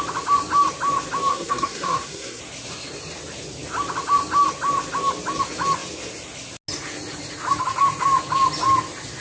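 Zebra dove (perkutut) cooing three times, each call a quick run of five to seven short, evenly spaced notes.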